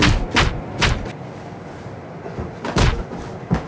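A long cardboard tube swung in hard blows against a person: three quick smacks within the first second, a pause, then a few more near the end.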